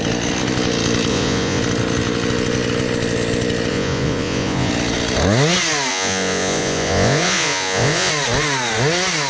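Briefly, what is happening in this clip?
Husqvarna two-stroke chainsaw running throughout, mostly held at high revs while cutting thin saplings and brush.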